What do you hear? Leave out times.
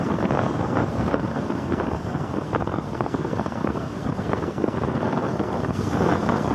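Wind rushing over the microphone of a K-Blade 125 motorcycle at riding speed, with steady road and engine noise underneath.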